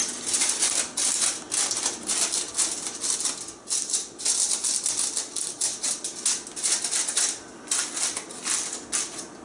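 Aluminium foil crinkling and crackling in irregular bursts of small sharp crackles as it is rolled and folded down by hand around a cone.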